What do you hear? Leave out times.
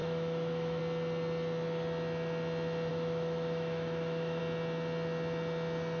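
Steady machine hum that never changes, with a strong low drone and several higher steady tones over it.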